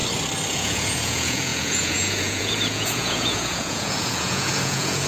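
Heavy diesel dump truck driving by on a road: a steady low engine hum under tyre and traffic noise.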